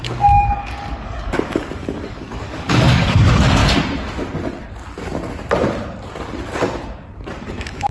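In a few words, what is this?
thumps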